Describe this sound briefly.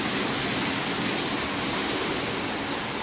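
Rotating brushes of an automatic car wash scrubbing a car under water spray.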